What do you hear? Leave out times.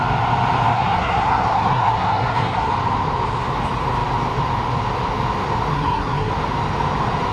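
Kawasaki Nippon Sharyo C751B metro train running between stations, heard from inside the car: a steady whine from the traction motors over the rumble of the wheels on the track.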